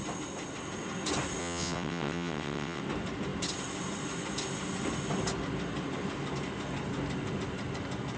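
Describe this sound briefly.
Volvo diesel engine of a rebuilt Y1 railcar running steadily as heard in the driver's cab, with wheels clicking over rail joints and points.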